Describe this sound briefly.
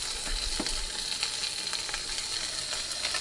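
Food sizzling steadily as it cooks.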